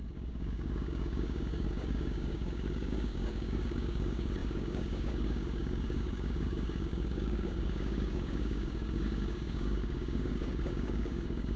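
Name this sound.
motorcycle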